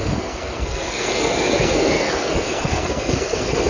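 Ocean surf breaking and washing up onto a sandy beach, with wind buffeting the microphone. The wash swells up about halfway through.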